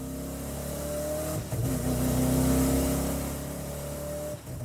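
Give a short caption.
A motor vehicle engine accelerating through the gears: its pitch climbs, drops back at each of two or three shifts.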